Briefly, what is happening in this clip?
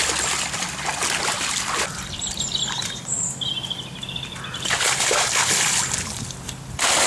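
Lion cubs splashing and sloshing as they run and tumble through shallow flood water, in several bouts.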